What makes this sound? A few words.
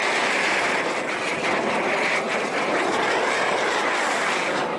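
gas torch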